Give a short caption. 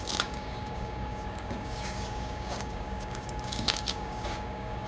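Tape being peeled off a wood veneer panel in several short, faint crackling rips.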